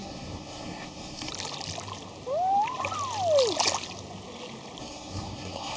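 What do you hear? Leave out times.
Water splashing in shallow lake water as a child moves and slaps at the surface, in two short bouts.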